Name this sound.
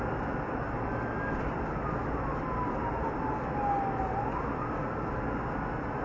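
police siren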